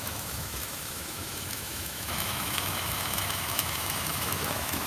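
Beef burger patties sizzling on a Blackstone flat-top griddle: a steady crackling hiss that grows louder a little over two seconds in.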